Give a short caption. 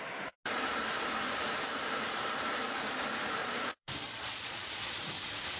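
Loud hiss of steam from steam locomotives, with steam venting from the cylinder drain cocks, in three spliced clips.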